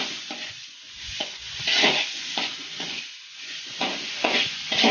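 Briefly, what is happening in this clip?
Slotted metal spatula scraping round a large aluminium wok in repeated quick strokes, stirring spice paste, with a light sizzle of the paste sautéing in oil.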